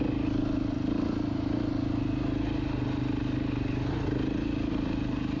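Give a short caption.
Dirt bike engine running under load while riding, its revs rising and falling several times as the throttle is opened and closed.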